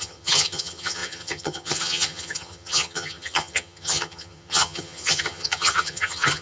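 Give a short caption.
Clear slime mixed with foam beads being poked and pressed by hand, giving dense crackling with small wet pops.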